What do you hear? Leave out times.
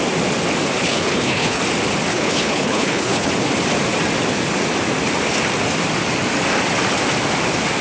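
Mountain river in spate, swollen with snowmelt, rushing white over boulders and rapids: a loud, steady roar of water.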